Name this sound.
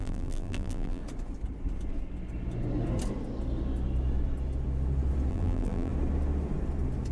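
pickup truck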